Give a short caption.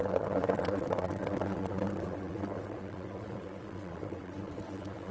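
Distant fireworks finale: a continuous rolling rumble of many shells bursting, with faint crackles.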